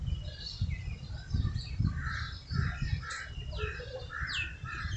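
Birds calling outdoors: a busy run of short, harsh calls repeated in quick succession, with a couple of thin falling whistles in the middle. An irregular low rumble runs underneath.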